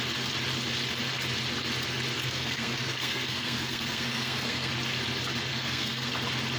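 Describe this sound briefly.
Tuna and egg frying in a pan: a steady sizzle with scattered small pops.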